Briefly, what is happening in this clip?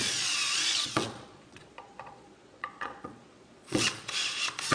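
Cordless drill running into a wooden 2x4, its motor whine wavering in pitch with load.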